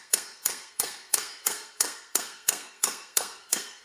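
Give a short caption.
Hammer striking a punch to drive the damper rod out of a 1942 Harley-Davidson WLA front fork.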